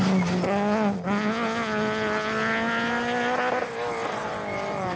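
Peugeot 106 rally car engine at high revs. A short lift about a second in, then the revs climb steadily for a couple of seconds before dropping again near the four-second mark.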